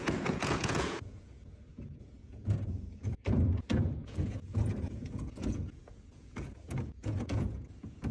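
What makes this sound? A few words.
plastic wrap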